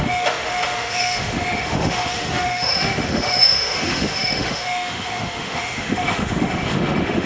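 Ichibata Electric Railway 3000 series electric train running through points, its wheels giving a steady high squeal over an irregular clatter on the rail joints and points.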